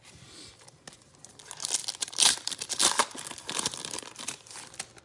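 Foil wrapper of a Donruss Optic basketball card pack being torn open and crinkled by hand. The crackling is loudest from about one and a half to three and a half seconds in.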